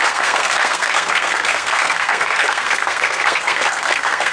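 A crowd applauding, a steady patter of many hands clapping.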